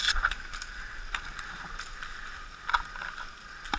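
Several single sharp pops of paintball markers firing, spaced about a second apart, over steady rustling noise.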